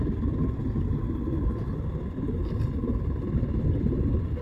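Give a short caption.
Steady low rumble of vehicle engines as pickup trucks tow boats on trailers.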